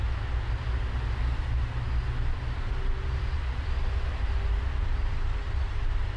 Tempelhof, Berlin, Germany - Tempelhofer Feld - An der Ringbahn
It's almost summer, early in the morning, the larks are very audible, also the traffic from the highway. Commuter trains passing by occasionally.